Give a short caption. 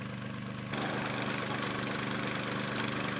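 Small engine driving the sheep dip's pump runs steadily.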